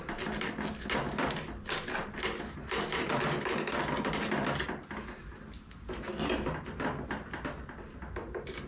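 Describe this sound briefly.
Irregular small clicks and knocks of metal parts being handled as a worm-drive hose clamp (Jubilee clip) is fitted and tightened with a screwdriver around a hose on a diesel air heater.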